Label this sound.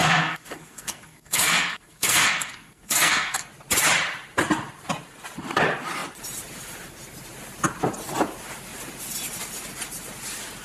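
mallet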